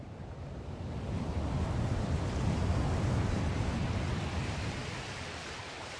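Sea surf washing in over shallow sand on the rising tide: a rush of water that builds for about two seconds, peaks about three seconds in, then slowly fades away.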